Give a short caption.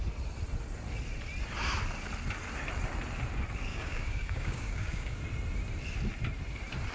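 Wind buffeting the GoPro Hero 8's microphone as a mountain bike rides fast down a dirt singletrack, with tyre and trail rumble.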